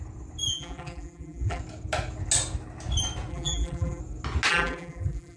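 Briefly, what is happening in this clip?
Clicks and knocks of metal parts, with a few very short high squeaks, as a knife is unclamped from a guided knife-sharpening jig.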